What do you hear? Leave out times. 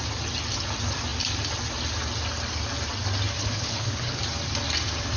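Breaded chicken pieces frying in a pan of hot oil, a steady sizzle.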